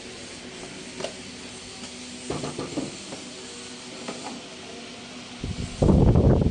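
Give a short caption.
Plastic fairing panel of a Suzuki Burgman Street 125 being pried up with a plastic trim tool: several rough scraping and rubbing noises of plastic on plastic.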